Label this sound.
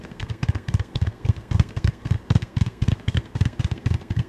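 tapping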